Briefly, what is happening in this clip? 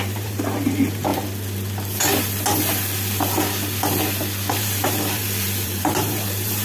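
Steel spatula stirring and scraping mutton keema in a metal kadai over a faint sizzle as the filling is fried dry with breadcrumbs.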